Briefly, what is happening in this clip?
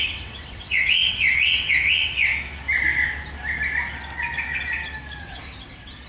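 Songbirds singing at dawn: spells of rapid, high chirping phrases.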